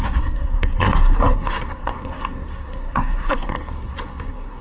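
A knife cutting baguette slices into cubes on a wooden chopping board: crusty bread crackling and scraping under the blade, with taps of the knife on the board. Busiest in the first two seconds, then a few scattered taps.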